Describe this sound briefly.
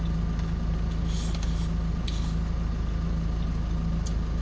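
Truck engine idling steadily, heard from inside the cab as a constant low hum, with a few faint clicks and brief hisses over it.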